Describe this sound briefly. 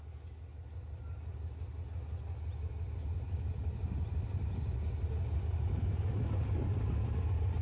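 Diesel-electric locomotive GEA 4523 running with a heavy low rumble as it shunts a train.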